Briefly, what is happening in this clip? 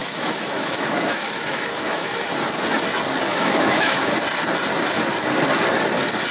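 Donmet 132A micro gas-welding torch flame hissing steadily, with irregular crackling from the weld pool as a pinhole leak in a steel water pipe is welded up.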